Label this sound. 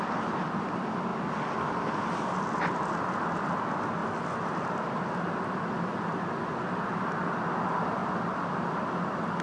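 traffic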